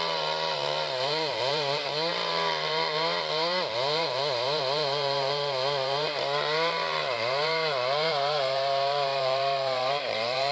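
Chainsaw running under load as it cuts into a tree trunk, its engine pitch wavering and dipping every few seconds.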